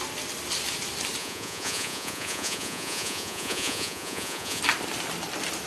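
Sandalled footsteps and light scuffs on paving as a motorcycle is wheeled by hand with its engine not running, with a sharp click about four and a half seconds in.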